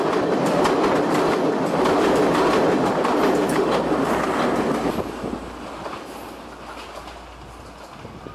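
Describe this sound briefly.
Class S14 diesel multiple unit approaching and passing close at speed.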